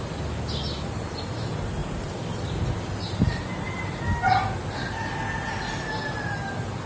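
A rooster crowing: one long drawn-out call about four and a half seconds in, followed by two short calls near the end, with a few short high chirps before it.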